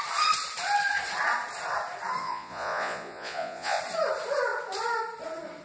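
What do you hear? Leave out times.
Great Dane puppies whimpering and yipping: a near-continuous run of short, high-pitched cries.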